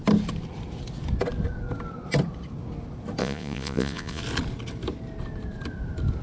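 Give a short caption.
Emergency-vehicle siren wailing, its pitch sweeping slowly up and down in long rises and falls, over scattered sharp knocks and clatter.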